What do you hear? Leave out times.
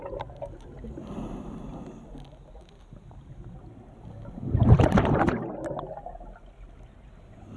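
Scuba diver breathing through a regulator underwater: a short, softer hiss of each inhale through the regulator.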